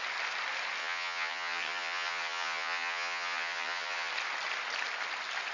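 Large auditorium audience applauding, a steady dense clapping that thins slightly near the end.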